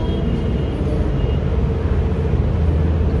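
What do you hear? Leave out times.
Steady low rumble with a constant hum, no speech.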